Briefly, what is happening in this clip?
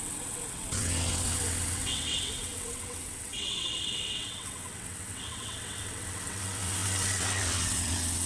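Road traffic on a highway: vehicles passing close by with a low engine hum.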